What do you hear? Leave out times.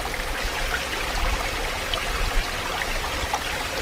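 Steady rushing of a nearby stream.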